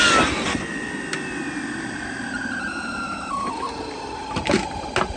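Numatic Henry vacuum cleaner motor switched off and spinning down, its whine falling slowly in pitch, which the owner calls weird squeaky noises. Near the end there are a few sharp clicks.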